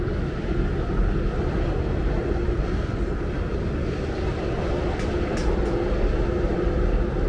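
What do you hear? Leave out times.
Car ferry's engines running with a steady low rumble and hum as the vessel comes in to dock.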